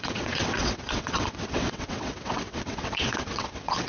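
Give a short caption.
Bubble gum being chewed close to the microphone: irregular wet mouth smacks and sharp clicks of the gum.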